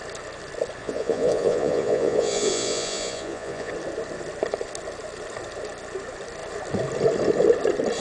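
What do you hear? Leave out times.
Scuba diver breathing through a regulator underwater.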